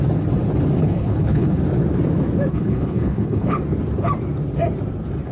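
Steady low rumble of a moving vehicle, with a dog barking three times about half a second apart a little past the middle.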